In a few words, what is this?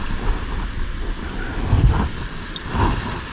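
wind and surf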